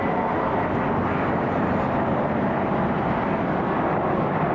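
Jet airliner passing, its engines giving a loud, steady rushing noise with no breaks.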